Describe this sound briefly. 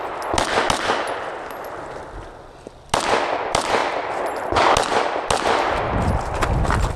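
Pistol fired in a fast string of about a dozen shots, mostly in quick pairs.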